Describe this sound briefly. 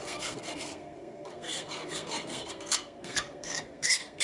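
Hand file stroking along the edges of a forged steel hinge strap in four bouts of quick, even strokes with pauses between. In the last bout the steel rings with a clear tone under the file.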